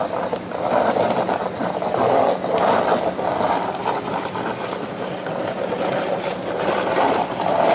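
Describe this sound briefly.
Plastic toy police jeep's metal gear mechanism whirring and ratcheting in uneven strokes as the toy is worked along the floor under a hand.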